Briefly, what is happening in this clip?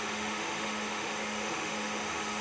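TIG welding arc on thin 1.6 mm stainless steel, run without pulse: a steady hiss with a constant low hum underneath, even throughout.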